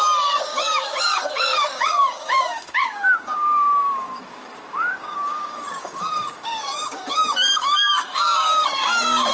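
A litter of six-week-old lurcher puppies whining and yelping together, many short high-pitched calls overlapping, with one longer drawn-out whine and a brief lull about halfway through before the calling picks up again.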